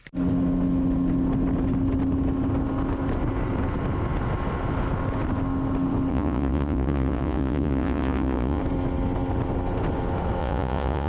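Outboard motor running steadily as a small boat travels, with wind rushing over the microphone. It begins abruptly just under half a second in.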